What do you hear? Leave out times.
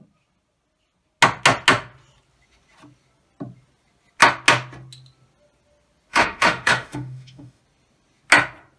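Steel chisel being struck to chop out wood from the edge of a pine board: groups of sharp knocks with a short low ring.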